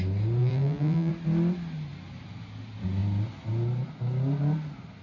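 Maruti Gypsy's petrol engine revving hard in repeated bursts: one long rising rev, a brief dip, then several shorter revs. The 4x4 is stuck in deep snow and struggling to climb out.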